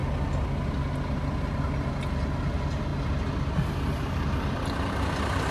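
Pickup truck engine idling: a steady low hum with no change in speed.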